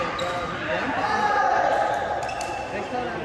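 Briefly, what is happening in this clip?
Badminton rackets striking a shuttlecock in rallies: many sharp, short hits at irregular intervals, echoing in a large hall, over steady chatter of voices.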